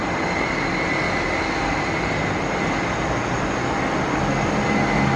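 Arno Silence Force table fan running steadily at its lowest speed, a soft rush of air, with steady noise from outside mixed in.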